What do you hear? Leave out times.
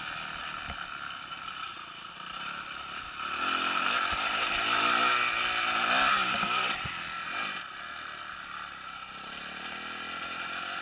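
Kawasaki KX250F single-cylinder four-stroke motocross engine revving and easing off under throttle on a dirt track.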